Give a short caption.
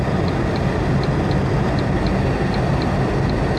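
Convoy trucks passing on a motorway: engine and tyre noise swells and fades.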